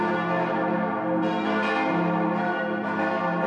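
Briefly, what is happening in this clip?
Full peal of four large swinging bronze church bells, cast by Rüetschi of Aarau in 1904 and tuned to an F major chord (F A c f), the heaviest about 8 tonnes.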